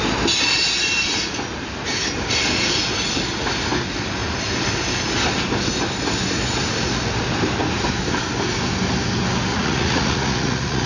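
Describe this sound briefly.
Loaded coal hopper cars rolling past.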